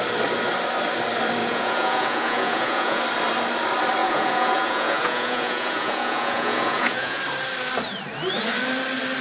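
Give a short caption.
Immersion blender motor running at high speed with a steady high whine as it purées vegetable soup in a stainless steel saucepan.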